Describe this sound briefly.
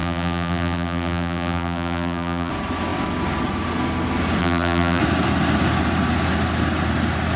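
Heavy diesel construction machinery running steadily.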